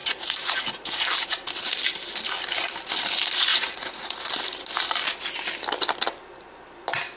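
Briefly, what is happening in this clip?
Packaging of a chocolate surprise egg being torn open and crinkled by hand: the foil wrapper rustles and crackles in irregular bursts.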